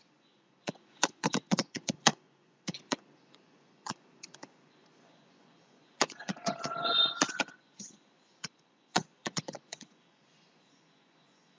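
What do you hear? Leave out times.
Typing on a computer keyboard: irregular bursts of key clicks with pauses between them.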